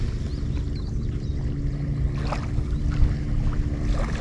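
Wind rumbling on the microphone over a steady low hum, with faint short high chirps and a few light clicks.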